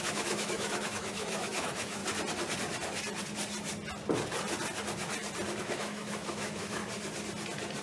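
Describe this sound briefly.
A gloved hand rubbing hard over the surface of a painted panel in quick back-and-forth strokes, a dense continuous scraping.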